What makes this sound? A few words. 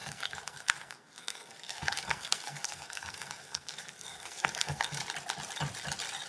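whisk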